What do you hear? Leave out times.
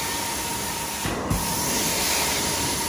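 Carpet-cleaning extraction wand spraying and vacuuming.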